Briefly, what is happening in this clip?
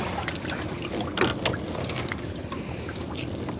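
A gill net being hauled by hand over the side of a wooden boat, water splashing and streaming off the mesh into the river, with scattered sharp knocks.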